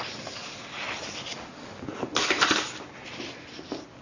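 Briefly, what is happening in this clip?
Sheets of printed paper being turned over and shuffled on a table.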